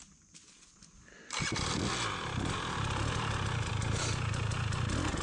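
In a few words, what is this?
dirt bike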